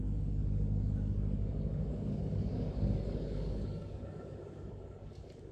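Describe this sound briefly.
A motor vehicle passes on the road.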